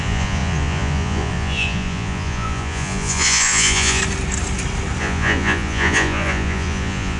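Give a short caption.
Hyundai 220LC-9S hydraulic excavator's diesel engine running steadily under load.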